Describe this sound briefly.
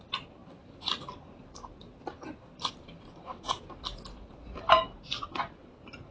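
A man chewing a mouthful of fried fish and rice, with scattered soft, irregular mouth smacks and clicks.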